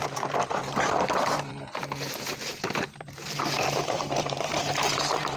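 Crunching and scraping of dry sand and plastic as toy trucks are handled and moved through the sand, irregular and full of small clicks, in two stretches with a short lull about two seconds in.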